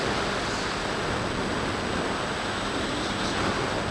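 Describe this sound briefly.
Steady rush of wind over the microphone of a camera mounted on the wing of a Bixler 2 RC plane in flight. The plane's brushless electric motor and propeller run underneath as a faint steady hum.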